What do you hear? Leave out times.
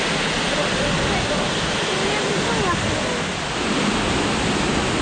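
Man-made waterfall pouring over rockwork.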